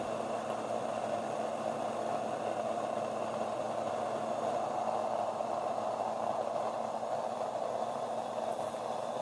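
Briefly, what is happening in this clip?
Ankarsrum stand mixer running steadily under load: its motor turns the bowl while the roller and scraper knead a quadruple batch of stiff wheat dough.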